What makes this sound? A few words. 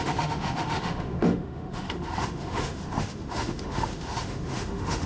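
bowl tossing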